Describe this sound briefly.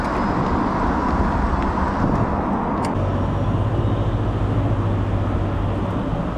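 Steady road traffic noise.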